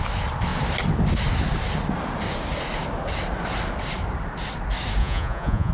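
Aerosol spray-paint can hissing in a quick series of short bursts, each one a stroke of white paint laid on a concrete block wall to write a tag. A steady low rumble runs underneath.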